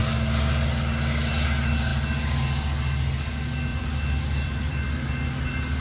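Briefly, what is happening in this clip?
EMD F59PHI diesel-electric locomotive's 12-cylinder EMD 710 engine running as it works a Coaster commuter train.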